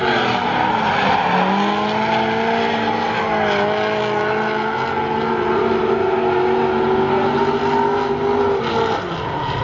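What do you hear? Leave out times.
Several drift cars in a tandem drift, engines held at high revs with tyres squealing and skidding; the engine notes dip and climb back several times.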